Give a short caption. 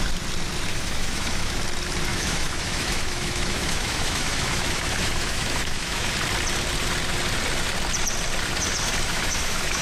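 Loud, steady rush of fast-flowing river water and falls.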